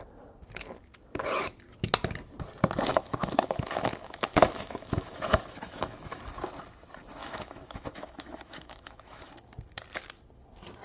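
Plastic shrink wrap crinkling and tearing as a box of trading cards is unwrapped and opened, densest in the first half. Then sparser rustles and light taps as the foil card packs are taken out and stacked.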